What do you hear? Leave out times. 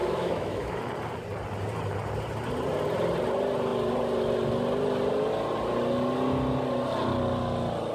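Ford Lightning pickup's V8 engine revving as the truck drives through mud, its pitch rising and falling.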